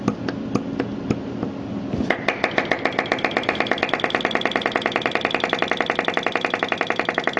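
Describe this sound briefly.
Prototype Solar flame licker (vacuum) engine being started and running: a few slow, separate clicks as the flywheel is pushed by hand.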